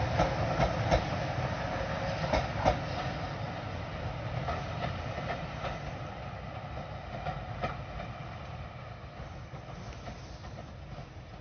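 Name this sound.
train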